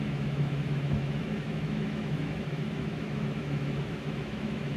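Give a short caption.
Steady machine hum with a low drone and an even layer of hiss, like a fan running in the room.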